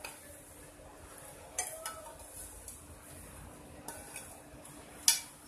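A plate and spoon clinking and knocking against the rim of a pressure cooker as grated pumpkin is tipped and scraped in: a handful of light, separate knocks, the loudest near the end.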